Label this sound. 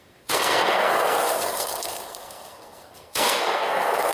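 gunshot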